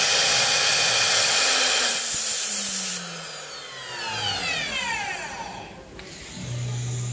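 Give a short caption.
Three-head CNC router running with its spindles and motors whining steadily.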